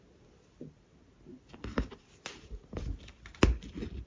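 Needle and wool yarn being pushed and drawn through linen stretched in an embroidery hoop: scratchy rustling with several sharp clicks, the loudest two about two and a half and three and a half seconds in.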